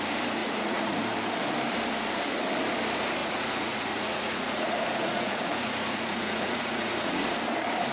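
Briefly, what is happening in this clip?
Reciprocating saw running steadily as its blade cuts down through the screen panel of a flat-screen LED TV.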